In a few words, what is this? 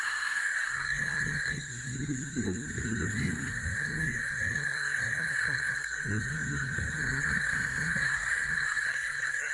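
frogs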